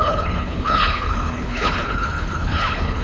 vancouver, west hastings, seymour round architecture - vancouver, west hastings, seymour - round architecture
voices and street sound in a refelective round architecture roof construction - made of glass and metall
soundmap international
social ambiences/ listen to the people - in & outdoor nearfield recordings